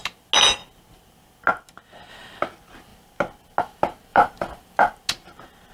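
A small spoon set down with a ringing clink against a glass measuring cup about half a second in, then a series of light knocks, about two a second, as a wooden spoon stirs thick mashed rutabaga in a pot.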